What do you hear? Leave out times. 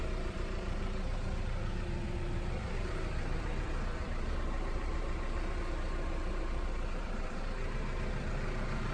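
A 2012 Case IH JXU 95 tractor's four-cylinder diesel engine idling steadily at low revs, heard from inside the cab.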